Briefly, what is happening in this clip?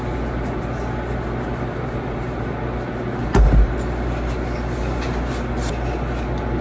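Kitchen items being handled and set down over a steady low hum.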